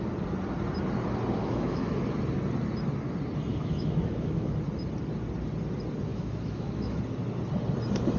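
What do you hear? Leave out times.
Steady city traffic and road noise with a low rumble, heard from a moving bicycle.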